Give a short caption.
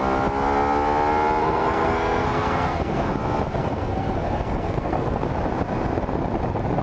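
Ducati L-twin superbike at speed, heard onboard under loud wind rush on the microphone.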